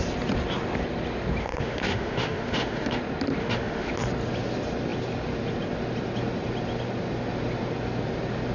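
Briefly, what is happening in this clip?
A newly hatched duckling struggling out of its egg.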